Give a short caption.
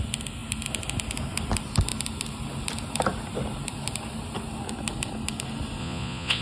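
Clicks and clacks of a plastic cassette tape and its case being handled and loaded into a portable cassette player.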